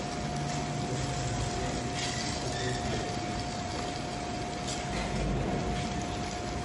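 Silicone spatula stirring and scraping spiced potato stuffing in an aluminium kadai over a low flame, with short scrapes and a soft bump about five and a half seconds in. Under it runs a steady hum with a faint hiss.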